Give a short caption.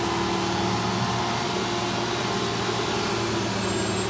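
CCC LET1 garbage truck's diesel engine running steadily with a high whine that rises and falls.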